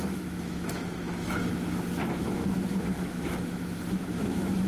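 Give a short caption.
Hidromek HMK 230LC H4 tracked excavator's diesel engine running steadily while it digs.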